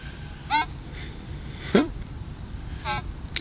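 Three short, pitched animal calls about a second apart, the middle one a quick upward sweep, over a faint steady background.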